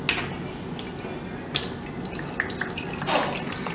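Worcestershire sauce pouring from a bottle in drips and small splashes into the wine and soy sauce liquid in a roasting pan. The clearest splash comes about three quarters of the way in.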